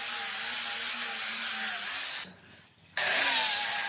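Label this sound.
angle grinder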